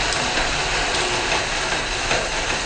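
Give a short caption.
Two stationary exercise bikes whirring steadily as their flywheels spin under hard sprint pedalling, with a few faint clicks from the drive.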